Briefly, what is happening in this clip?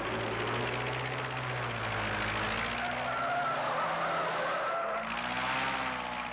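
Film soundtrack of a Cessna 140 light plane's engine running hard as it taxis fast on the ground, with tyres skidding and pitched tones that rise and fall.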